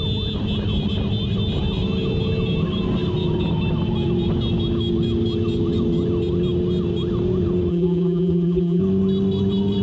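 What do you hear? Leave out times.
Sirens yelping in a fast up-and-down warble, with slower falling sweeps later, over steady motorcycle engine and road noise.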